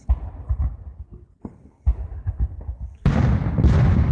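Aerial fireworks going off: a sharp bang about a quarter second in and another about two seconds in, then a louder run of overlapping bangs and crackling from about three seconds on.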